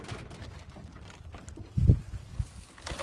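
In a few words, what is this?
plastic bottle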